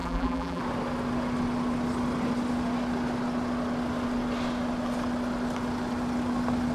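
Steady electrical hum from a Warsaw tram standing at a stop, over the noise of cars passing through the junction. A short high beep sounds near the end.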